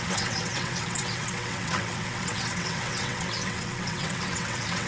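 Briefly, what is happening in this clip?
Saltwater aquarium's water circulation: moving, splashing water with a steady low pump hum and scattered small pops.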